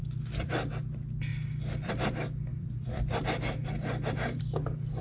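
Large kitchen knife sawing back and forth through pork spare ribs on a wooden cutting board, a rasping stroke about twice a second.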